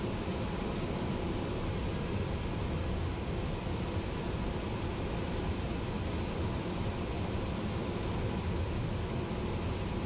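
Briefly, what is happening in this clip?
TBM 850's Pratt & Whitney PT6A turboprop engine and propeller running steadily while taxiing, heard from inside the cockpit as a constant drone with a faint high steady whine.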